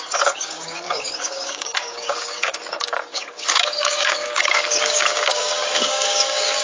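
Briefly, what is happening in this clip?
Irregular sharp clicks and knocks of tools and hands working a flyback transformer loose from a CRT TV's circuit board.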